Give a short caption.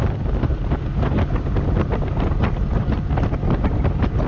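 Wind buffeting the microphone over the steady rumble of a small fishing boat under way.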